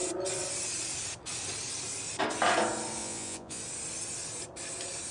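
Aerosol spray paint can hissing as paint is sprayed onto expanded-metal mesh, in a run of bursts about a second long with short breaks between.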